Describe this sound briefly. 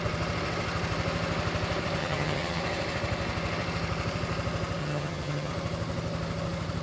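Honda NSS300 Forza scooter's single-cylinder engine idling steadily.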